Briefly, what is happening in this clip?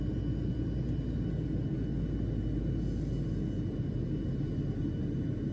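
Jet airliner cabin noise in flight: a loud, steady rumble of turbofan engine and airflow heard from a window seat beside the engine.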